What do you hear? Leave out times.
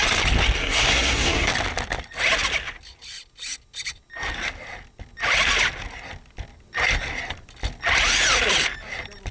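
RC car driven on asphalt, heard through a camera mounted on the car: its motor whine rises in pitch as it speeds up, over rough tyre and road noise.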